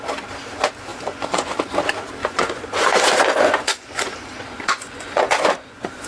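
Cardboard toy box and clear plastic packaging being handled: scattered sharp clicks and taps, with a stretch of crinkling rustle about two and a half seconds in.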